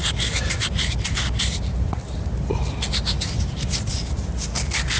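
A thumb rubbing soil off a small dug-up metal find held close to the microphone: a faint run of quick, irregular scratching strokes, grit scraping on metal and skin.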